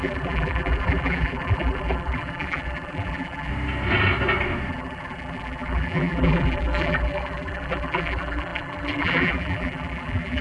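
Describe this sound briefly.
Sany SY50U mini excavator's diesel engine running steadily under hydraulic load, heard from inside the cab.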